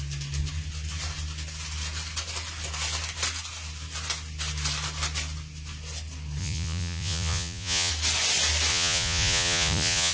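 Thin paper napkin being handled and peeled apart, giving faint rustles and small crinkles, with a louder rustle about seven and a half seconds in. A steady low hum runs underneath.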